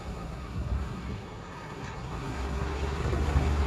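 Tractor diesel engines labouring under load in a tug-of-war pull, two tractors chained back to back. The low rumble grows steadily louder through the second half.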